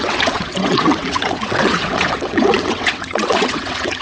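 Kayak paddle dipping into the water, with irregular small splashes and water trickling and dripping off the blade.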